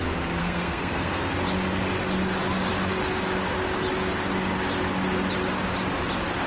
stuttgart, entrance kunstverein
in front of the entrance of the stuttgart kunstverein